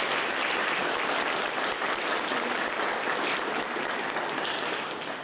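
Audience applauding: many hands clapping at once, starting abruptly and fading out near the end.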